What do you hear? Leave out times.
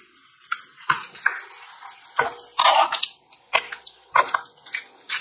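A spatula stirring and pushing thick gravy around a nonstick pan: irregular wet squelches and sloshes with sharp clicks and scrapes where the spatula meets the pan.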